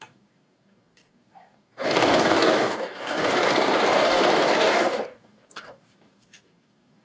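Sewing machine stitching a seam in one run of about three seconds, starting about two seconds in, slowing briefly partway before running at a steady speed and stopping. A few light clicks of fabric handling come before and after.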